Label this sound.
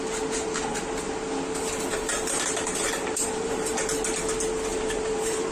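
mixer jar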